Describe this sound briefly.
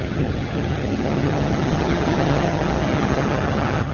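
Ocean surf breaking and washing up the beach, with wind rumbling on the microphone.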